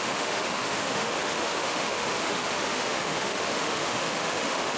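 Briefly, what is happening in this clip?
Forest stream rushing over rocks in small cascades, a loud, steady rush of white water.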